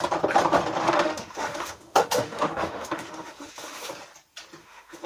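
Dishes being washed by hand in a plastic basin: water sloshing and splashing for the first couple of seconds, then a series of sharp clinks and knocks as the dishes are handled.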